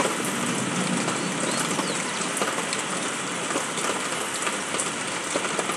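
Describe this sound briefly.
Steady rain falling on a grassy yard, an even hiss dotted with many sharp ticks of single drops landing close by.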